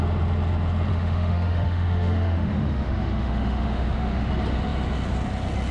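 Auto-rickshaw engine running steadily under way, heard from the passenger seat with a constant hiss of road noise. Its low drone drops slightly in pitch about two and a half seconds in.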